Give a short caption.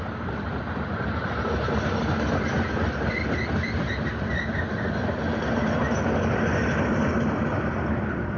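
Freight train of tarp-covered open-top railcars rolling past at close range: a steady rumble and rattle of steel wheels on rail and joints, with high-pitched wheel squeals that come and go.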